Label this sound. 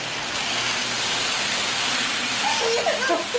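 toy train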